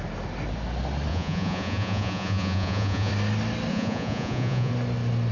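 UAZ Patriot's engine pulling hard as the SUV ploughs through snow deeper than its sills: the revs rise about half a second in and then hold steady, over a constant hiss.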